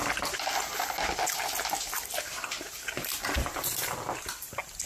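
Irregular small clicks and crunches of puffed corn snacks being picked out of a plastic tub and chewed.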